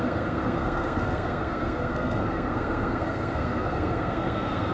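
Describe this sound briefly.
JR Central Series 85 diesel express railcar running at speed, heard from inside its front car: steady diesel drone and rumble of wheels on rail.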